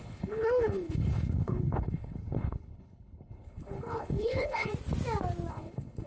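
A young child's voice making short high-pitched vocal sounds, not words, in two bursts: one near the start and a longer one in the second half. In between there is a low rumbling noise with a few knocks.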